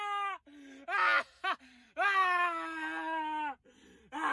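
A man's voice giving long, drawn-out vocal cries, several in a row with short gaps, each sliding down in pitch at its end; the longest is held for about a second and a half.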